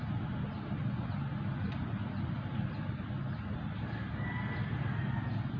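Steady low drone of a distant boat engine on the river, with a faint high chirp twice.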